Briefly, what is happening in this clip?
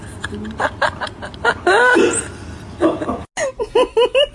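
Small curly-coated dog howling.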